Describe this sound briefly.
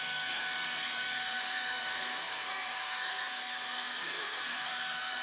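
CNC router spindle cutting grooves into a melamine board: a steady whine over a strong hiss of cutting.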